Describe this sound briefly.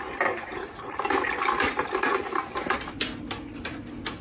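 Kitchen clatter around a hand-cranked tomato strainer and stainless steel bowls.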